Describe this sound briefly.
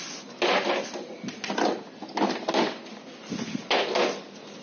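Irregular knocks, clacks and short scrapes, about eight in all, from hard plastic wardrobe panels and the cardboard box being handled during unpacking.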